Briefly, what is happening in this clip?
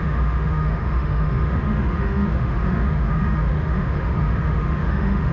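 Cabin noise of an Airbus A220 on final approach: a steady low rumble of airflow and its Pratt & Whitney PW1500G geared turbofans, with a thin steady whine above it.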